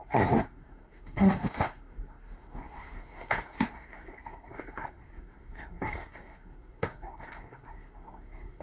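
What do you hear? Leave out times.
A cardboard shipping box and its packing being torn open and handled: a run of short rips and rustles.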